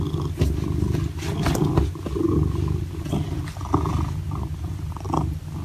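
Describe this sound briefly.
Domestic cat purring steadily, close up, as a low continuous rumble.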